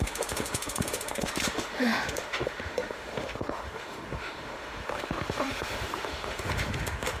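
Bicycle being ridden, rattling with irregular sharp clicks and knocks.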